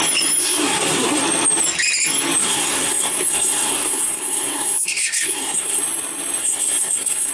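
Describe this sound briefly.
Serdi 100 machine spindle driving a drill bit through an intake valve guide bore in a cast-iron Mopar 318 cylinder head, a steady cutting noise broken by repeated high squeals.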